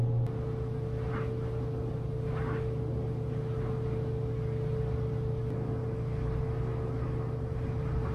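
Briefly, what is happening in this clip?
Small pilothouse boat's engine running steadily under way, a low drone with a steady hum and water rush.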